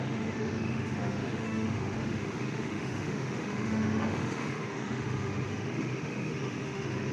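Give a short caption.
Caterpillar backhoe loader's diesel engine running as its rear arm digs debris out of a canal. The engine note strengthens at intervals as the hydraulics work.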